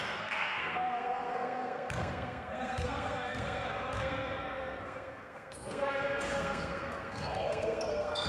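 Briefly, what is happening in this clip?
Basketball bouncing repeatedly on a wooden gym floor, with players' voices calling out, echoing in a large sports hall.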